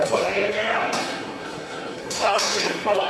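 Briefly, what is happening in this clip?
Voices talking in a large, echoing livestock sale ring, with a few sharp metallic clanks and knocks from the steel pen gates and rails as a heifer is led in.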